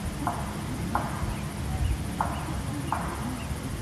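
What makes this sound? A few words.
animal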